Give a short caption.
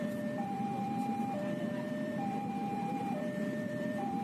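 Railway level-crossing warning alarm.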